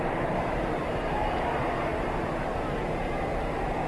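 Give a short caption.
Steady murmur of a stadium crowd on an old broadcast recording, with faint scattered calls rising out of it and a low steady hum underneath.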